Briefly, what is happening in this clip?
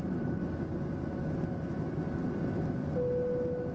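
Steady cabin drone of a Boeing 737-800 in the climb, heard from a seat over the wing: the CFM56 engines and the rushing air outside.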